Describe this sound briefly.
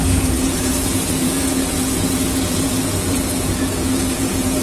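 Batter-coated cauliflower florets frying in hot oil in a nonstick kadai, a steady sizzle, over the steady hum of the induction cooktop.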